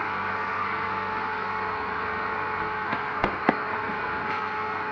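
Car engine idling steadily. A few sharp clicks come a little over three seconds in.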